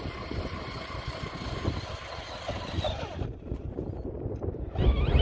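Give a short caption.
Traxxas Rustler 4x4's BL-2S brushless electric motor whining as the truck spins in circles on ice.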